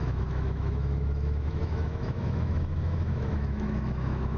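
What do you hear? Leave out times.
Cabin sound of a Scania OmniCity articulated bus on the move: a steady diesel rumble with a gearbox whine that rises and falls through the gear changes.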